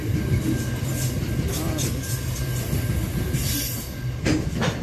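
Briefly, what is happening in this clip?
Freight train of covered hopper wagons rolling past close by: a steady low rumble of wheels on rail, with high rushing noise that swells and fades as the wagons pass and occasional sharp clicks at the rail joints.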